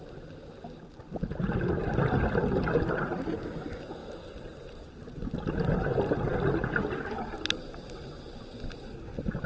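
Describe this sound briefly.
Scuba diver breathing through a regulator underwater.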